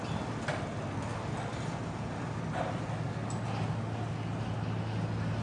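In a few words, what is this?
boat engine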